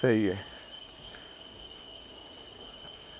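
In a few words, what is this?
cricket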